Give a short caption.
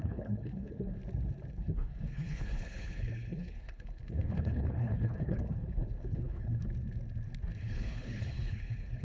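Scuba diver's breathing through a regulator heard underwater: a short hissing inhale.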